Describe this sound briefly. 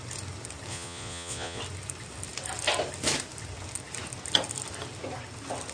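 A pot of mushrooms boiling on a gas burner, a steady bubbling hiss, with occasional sharp clinks of a metal ladle against the enamel pot as it skims and stirs.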